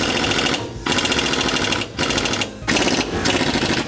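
Pneumatic air impact wrench hammering in bursts of a second or two on a seized nut under a leaf spring, with brief pauses between bursts. The nut does not budge.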